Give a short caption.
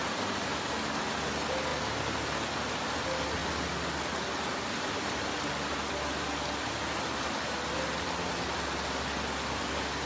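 Water of a small forest stream cascading over boulders and low rock ledges: a steady, even rush.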